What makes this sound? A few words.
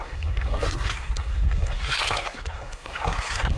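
kayak paddle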